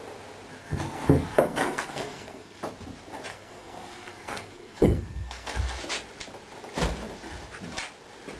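Irregular knocks, thuds and scuffs of people moving about a small wooden workshop, with a wooden door being handled; the loudest knocks come about one and a half seconds in and again about five seconds in.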